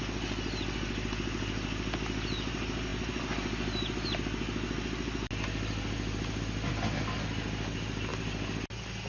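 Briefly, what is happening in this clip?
A steady low mechanical hum, with a few faint clicks.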